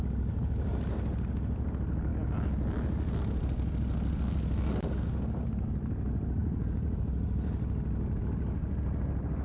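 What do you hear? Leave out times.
Can-Am XMR mud ATV's engine running with a deep, steady rumble that swells a few times as the throttle is lightly blipped.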